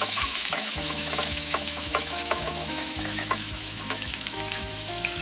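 Green chillies and cumin seeds sizzling in hot oil in a non-stick pan, with a steady hiss. A wooden slotted spatula stirs them, making frequent short clicks and scrapes against the pan.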